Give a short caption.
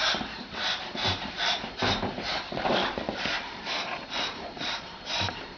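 Moluccan cockatoo hissing and huffing at a cat in harsh, breathy bursts.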